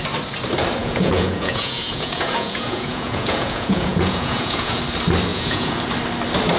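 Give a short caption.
Automated oil filter production machinery running: irregular metallic clanks and knocks from the press and can-handling equipment, with several short bursts of compressed-air hiss and a steady machine hum underneath.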